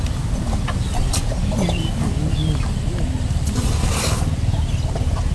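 Elephants feeding on a spread of fruit: scattered sharp crunches and snaps of food, with a rustle about four seconds in, over a steady low rumble of wind on the microphone.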